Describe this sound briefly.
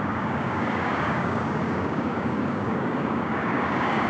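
Four jet engines of an Airbus A380 running at taxi power.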